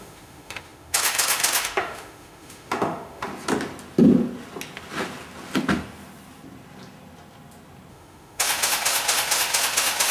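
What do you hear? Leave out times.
Camera shutter firing in rapid continuous bursts: three runs of quick, even clicks.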